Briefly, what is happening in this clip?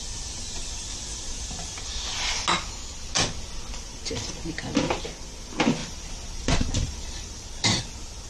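Paratha sizzling faintly in a frying pan, with scattered sharp taps and knocks of a spatula and handling against the pan.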